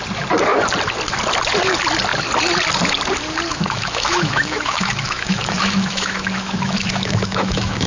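Water splashing and sloshing in a shallow plastic wading pool as a toddler moves about and climbs around in it, in many small irregular splashes, over a steady low hum.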